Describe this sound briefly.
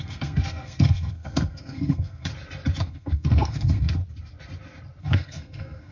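Hands pressing and rubbing a replacement rubber pump-sump seal into its seat around a dishwasher's plastic sump housing: irregular soft clicks, taps and scratchy rubbing of fingers and a sponge on plastic and rubber.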